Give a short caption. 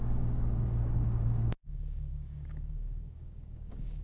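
Infiniti Q50's VQ V6 engine and exhaust heard from inside the cabin while accelerating through the gears.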